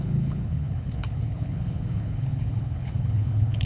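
A steady low rumble, like a motor or engine running, with a few faint clicks.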